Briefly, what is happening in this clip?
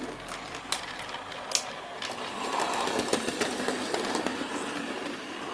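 OO gauge model locomotives running on the layout: the whirr of their small electric motors and wheels on the rails, swelling several times as trains pass close by. Several sharp clicks cut through it.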